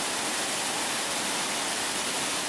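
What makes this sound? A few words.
waterfall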